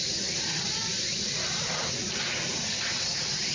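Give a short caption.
Steady background hiss of zoo ambience.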